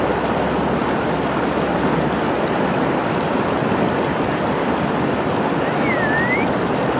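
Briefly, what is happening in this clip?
The Chalhuanca river rushing over and between large boulders: a steady, even rush of fast-flowing water.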